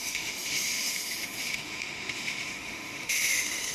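Surgical suction tip hissing in the ear canal, crackling as it draws up fluid and blood; the hiss gets louder about three seconds in.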